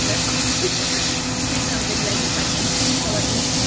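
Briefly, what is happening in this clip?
Steak and chicken sizzling on a hot teppanyaki flat-top griddle.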